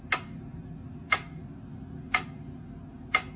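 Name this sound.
ticking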